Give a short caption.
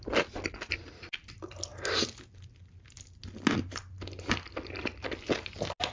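Close-miked crunching and chewing as fried chicken covered in cheese sauce is bitten and eaten, with many irregular crackly crunches.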